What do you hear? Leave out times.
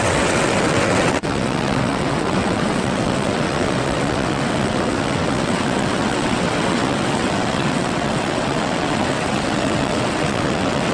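Ocean surf breaking and rushing in choppy water, a dense steady roar of water.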